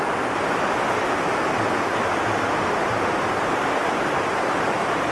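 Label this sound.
running water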